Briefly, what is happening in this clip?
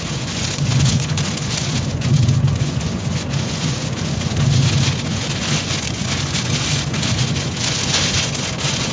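Heavy rain hitting the roof and windshield of a 1985 Cadillac Cimarron, heard from inside the cabin while driving, as a dense, steady hiss. A low drone of tyres on the wet road and the engine runs underneath.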